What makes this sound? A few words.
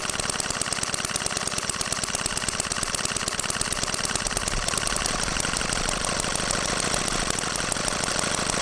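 model engine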